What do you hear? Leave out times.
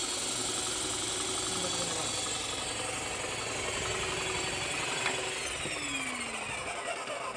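Electric airless paint sprayer's motor and pump switched on in prime for a test run: the whine rises as it spins up, runs steadily while it draws paint and sends it back through the return hose into the bucket.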